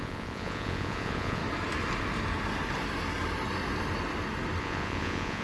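Steady engine and road noise of a car being driven, heard from inside the cabin.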